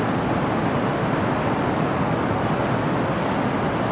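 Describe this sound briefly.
River water rushing steadily over rapids and along the current.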